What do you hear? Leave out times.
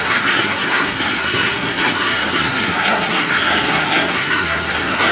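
Buffet plate sheet making machine running: a steady mechanical whir with a low hum underneath and frequent irregular clicks and clacks, as the paper web is drawn over chain-driven rollers.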